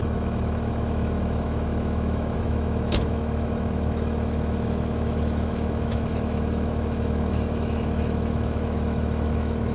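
Compact track loader's diesel engine idling steadily, with one sharp click about three seconds in.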